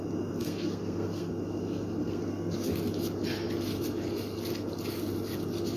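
Steady electric hum, with soft handling sounds and a few light clicks from plastic-gloved hands working battered food on a plate.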